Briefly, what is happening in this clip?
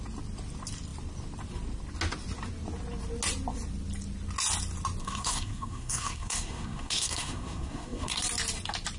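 Close-up eating sounds: chewing rice and dal.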